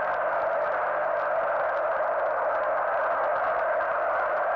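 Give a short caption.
A huge crowd cheering and shouting in one steady, unbroken roar, sounding thin as on an old archival recording.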